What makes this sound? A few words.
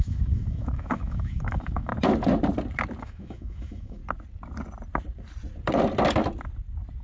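impacts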